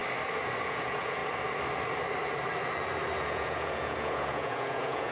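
Countertop blender motor running steadily while it purées pesto of basil leaves, nuts, garlic and olive oil. It is switched off near the end.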